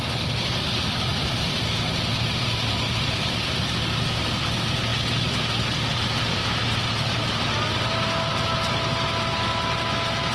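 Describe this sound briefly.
8070 combine harvester running steadily while harvesting rice: an even engine and machinery hum that grows slightly louder as the machine comes closer.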